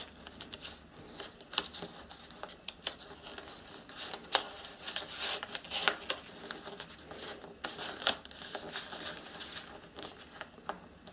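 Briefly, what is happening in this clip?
Sheets of origami paper being folded and creased by hand on a wooden tabletop: faint, intermittent rustling and crinkling.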